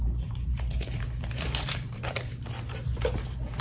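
Used vinyl transfer paper and backing scraps being crumpled by hand: a run of irregular light crinkles and crackles, over a steady low hum.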